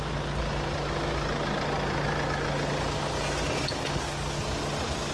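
Steady mechanical hum of running machinery, with a couple of light clicks about four seconds in.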